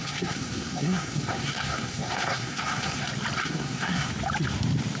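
Hands splashing and squelching in a shallow muddy puddle while groping for fish: a string of small, irregular splashes and wet clicks.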